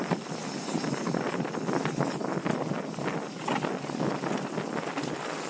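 Wind rushing over the camera microphone and the rattle and tyre noise of a Specialized Enduro mountain bike riding down a dirt trail, with frequent small knocks from the bumps.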